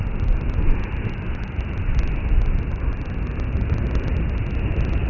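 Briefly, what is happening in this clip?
Wind buffeting the microphone outdoors in a snowstorm: a steady, gusting low rumble with a faint hiss, and a few faint clicks.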